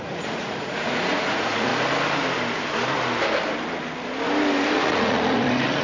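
A truck engine accelerating as the truck pulls away, its pitch climbing and dropping back more than once, with road noise throughout.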